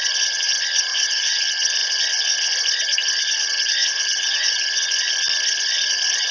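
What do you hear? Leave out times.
Steady night-time chorus of calling insects at a waterhole.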